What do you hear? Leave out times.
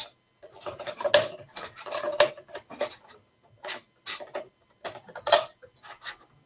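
Hand screwdriver tightening the screw of a metal mini clamp onto an aluminium mounting-system sample: a run of irregular clicks and scrapes of metal on metal.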